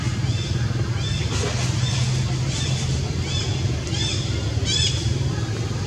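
A string of short, high chirping animal calls, about two a second, that stops about four and a half seconds in, the last call the loudest, over a steady low hum.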